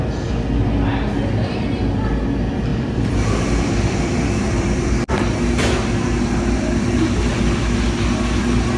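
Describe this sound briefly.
Busy coffee-shop room noise: a steady hum under indistinct chatter of other customers.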